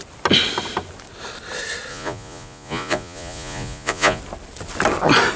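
Handling sounds from the rope-bound wooden arm and torsion frame of a replica Roman catapulta: scattered sharp clicks and knocks with soft rubbing in between, and a louder scrape near the end.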